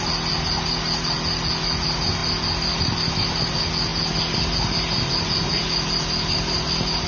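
A cricket chirping in a steady, fast, even trill, with a faint low steady hum underneath.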